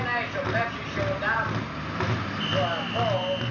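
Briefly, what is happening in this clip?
Red International pro stock pulling tractor's turbocharged diesel engine working hard under load as it pulls the sled.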